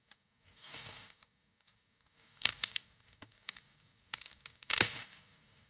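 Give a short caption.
Rotten wood being pried and broken off a decayed stump to get at the fatwood inside: a series of cracks, splintering and tearing.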